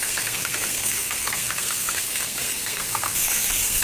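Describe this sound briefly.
Aerosol spray paint can spraying in one long continuous hiss, laying a light coat of paint on a metal bracket.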